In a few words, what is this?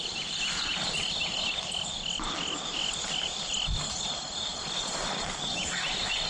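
cricket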